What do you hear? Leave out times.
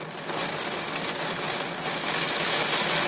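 Strong gusting wind with heavy rain: a steady rushing hiss that swells and eases.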